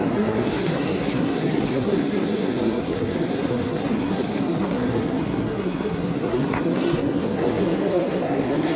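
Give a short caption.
Steady rush of ocean surf breaking on a sandy beach, with a few brief knocks from plastic buckets being handled.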